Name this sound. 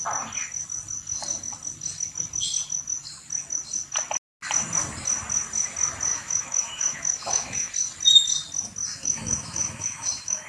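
cricket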